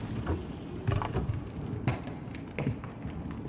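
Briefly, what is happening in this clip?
Rain falling steadily on a mountain road.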